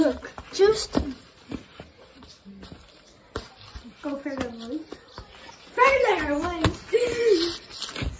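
Boys' voices: laughing and unclear calls, loudest in the second half.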